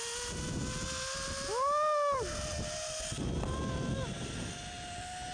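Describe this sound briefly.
Zipline trolley pulleys whining along the cable, the pitch climbing steadily as the rider gathers speed.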